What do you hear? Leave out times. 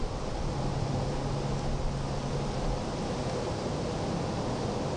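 Steady wind noise: an even rushing hiss with low rumbling gusts on the microphone.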